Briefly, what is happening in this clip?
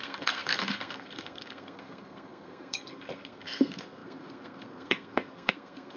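Handling of dishes and a metal spoon: a glass bowl and a ceramic plate clinking, and a steel spoon scooping pickles into a small ceramic bowl. About a dozen separate sharp clinks, with quieter scraping and rustling between them.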